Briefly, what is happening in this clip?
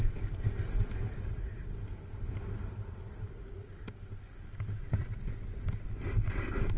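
Snowboard sliding and carving down a snow slope: the board scraping and hissing over the snow in swells that rise and fall with each turn, with wind rumbling on a GoPro's microphone.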